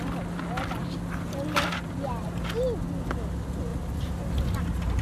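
Light clicks and knocks of a plastic toy combine harvester being handled, over a steady low hum, with one sharp click a little over one and a half seconds in.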